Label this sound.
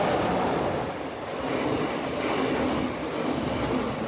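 freight train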